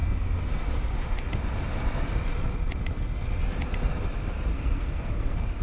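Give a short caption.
Wind rushing over the microphone while riding, with the CFMOTO 800MT's parallel-twin engine running steadily underneath at cruising speed.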